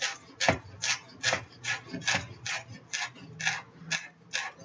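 Knife chopping cilantro finely on a cutting board: a steady run of crisp blade knocks, about two to three a second.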